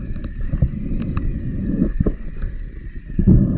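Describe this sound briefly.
Underwater sound of a scuba diver breathing through a regulator.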